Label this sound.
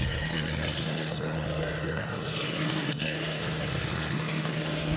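engine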